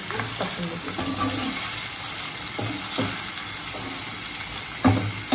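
Marinated chicken pieces sizzling in oil in a nonstick pan as a steel spoon stirs them, with scattered scrapes and clicks of the spoon against the pan. Two louder knocks come about five seconds in.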